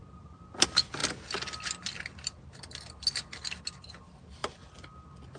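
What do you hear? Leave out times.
Light jingling and clicking of small metal items being handled, in several short bursts, over a low steady hum inside a car.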